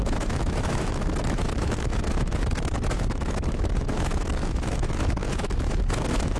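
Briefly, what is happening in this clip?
Steady rushing road and wind noise from a moving car, heavy in the low end, with wind buffeting the microphone.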